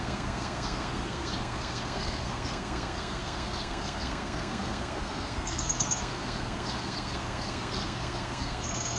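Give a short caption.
Oil sizzling under a layered flatbread (sabaayad) frying in a nonstick pan: a steady soft hiss with fine crackling. Four brief high-pitched trills stand out over it, and they are the loudest sounds.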